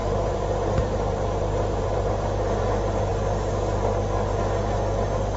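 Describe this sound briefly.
Aquarium filter pump running.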